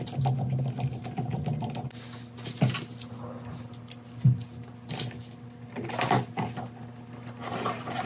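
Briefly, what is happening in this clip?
Small kit parts being handled and fitted together by hand: scattered light clicks and taps, over a faint steady electrical hum.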